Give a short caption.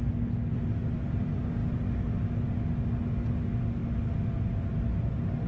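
Cabin noise of an Embraer E190 airliner on approach: a steady drone from its GE CF34-10E turbofans and the airflow, with a faint wavering whine above it.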